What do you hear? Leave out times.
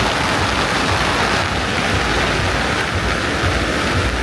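A long string of firecrackers going off without a break, a dense rain-like crackle: a firecracker salute to a deity's palanquin.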